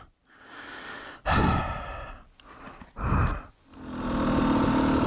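An exhausted man catching his breath after two hours of racing, his legs cramping: heavy, noisy exhales and sighs. There are two strong breaths about a second and a half and three seconds in, then a long drawn-out sigh that builds over the last second and a half.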